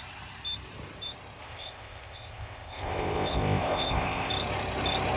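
Cummins diesel truck engine running while it warms up, freshly started after an oil change, with a short high beep repeating about twice a second. The engine rumble grows louder about two and a half seconds in.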